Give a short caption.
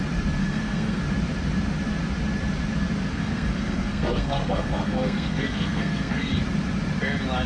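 Low, steady rumble of a GO Transit commuter train pulling out slowly, heard from inside a passenger coach, with a thin steady whine above it.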